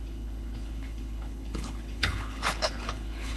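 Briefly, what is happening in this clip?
A small painted tabletop miniature being handled and put down on a tabletop.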